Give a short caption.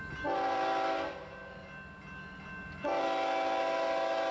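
Diesel freight locomotive air horns blowing a series of blasts, long ones with two short ones between, as warning for a grade crossing.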